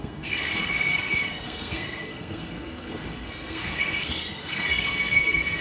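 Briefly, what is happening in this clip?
Passenger train running on the rails with a steady rumble.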